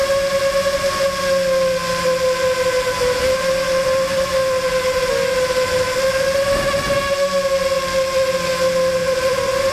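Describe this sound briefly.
FPV model aircraft's motor and propeller whining steadily as heard from the onboard camera, the pitch dipping and rising as the throttle changes during low, banking flight.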